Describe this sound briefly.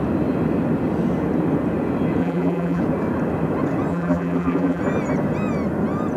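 Double-stack intermodal freight train rolling away, its steady low rumble slowly fading, with a few faint high chirps.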